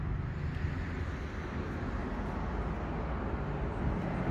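Steady street traffic: a low rumble and hiss of passing cars, growing a little louder near the end.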